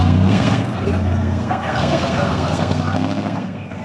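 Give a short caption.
Chevrolet pickup truck's engine pulling away.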